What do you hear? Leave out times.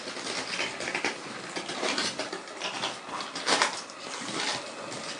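Steel ice crampons crunching and scraping on ice underfoot, with irregular metallic clinking steps.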